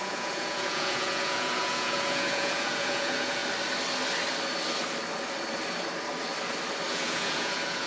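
Roborock S6 MaxV robot vacuum running as it drives across a hard floor: a steady motor whir with faint, even high tones over it.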